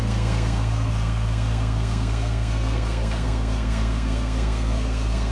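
Reefer trailer's refrigeration unit running with a steady low hum, heard from inside the trailer box.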